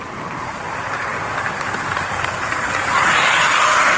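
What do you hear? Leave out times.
HO-scale KATO EF81 electric locomotive and coaches running on model track past the microphone.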